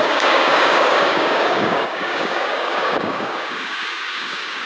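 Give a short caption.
Boeing 777-200ER's GE90 jet engines running as the airliner rolls out on the runway after landing.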